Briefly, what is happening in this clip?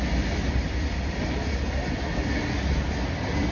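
Freight train of BOXN-type open steel wagons rolling past close by.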